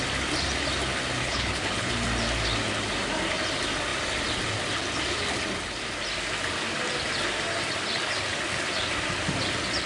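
Water pouring steadily from the spouts of a stone public fountain and splashing into its basin, with a low rumble in the first few seconds.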